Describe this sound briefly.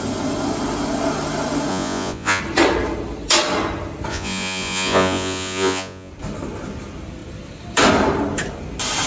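Cordless drill running in two spells, driving screws through corrugated metal sheeting into a steel frame, with a few sharp metal knocks in between.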